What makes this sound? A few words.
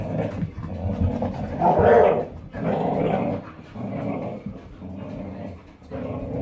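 dog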